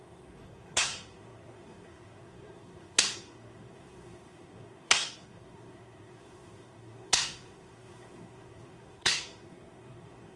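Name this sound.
knocking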